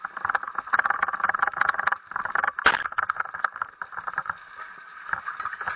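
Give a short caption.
Speargun firing underwater.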